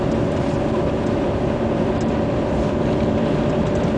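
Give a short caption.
Steady running noise of a moving passenger train heard from inside the carriage, a constant rumble with a steady hum.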